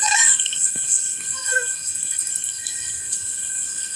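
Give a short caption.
Crickets and other night insects.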